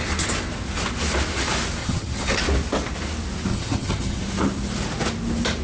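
Fabric rustling and handling noises as a dress is pulled down and adjusted, with scattered soft clicks and knocks, the louder ones about two seconds in and near the end.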